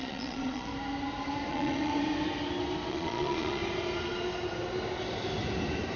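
JR West 223 series 2000 electric train pulling out and accelerating, its traction motors whining in several tones that rise slowly in pitch as it gathers speed, over steady wheel-on-rail rumble. It grows a little louder about one and a half seconds in.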